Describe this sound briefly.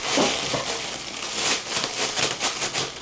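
Plastic poly mailer bag rustling and crinkling as it is pulled and torn open by hand.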